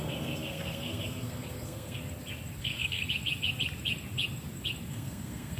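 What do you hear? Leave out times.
A bird calling in quick runs of short, high chirps.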